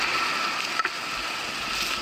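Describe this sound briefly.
Electric enduro motorcycle riding, its motor giving a steady high whine over tyre and wind noise.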